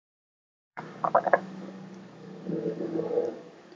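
The sound cuts in abruptly about a second in with four quick light clicks of plastic miniature game pieces being handled on the tabletop. They are followed by a brief low murmur, all over a faint steady hum.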